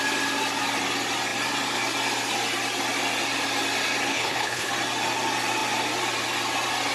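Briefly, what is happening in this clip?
Carpet-cleaning machine running steadily with a constant motor hum and hiss.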